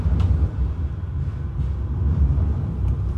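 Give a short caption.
Inside a Manchester Metrolink tram running along street track: a steady low rumble of wheels on rail and the traction motors.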